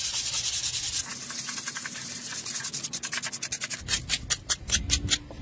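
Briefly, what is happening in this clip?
Sandpaper rubbed by hand across a blackened brass sword guard, a rasping hiss in long stretches with short breaks.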